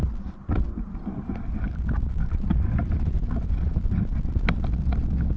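Wind buffeting the microphone of a bicycle-mounted camera as the bike rides along a rough dirt path, with frequent small rattles and knocks from the bike going over bumps. The low rumble dips briefly near the start, then runs steady.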